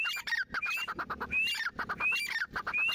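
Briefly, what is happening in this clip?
Grey francolin calling over and over.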